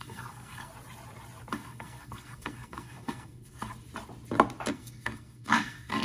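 A metal spoon stirring black sesame seeds into thin rice-flour batter in a metal bowl: irregular wet slaps and scrapes, with a few louder ones in the second half.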